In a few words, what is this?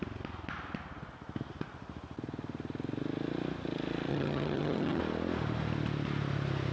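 motorcycle engine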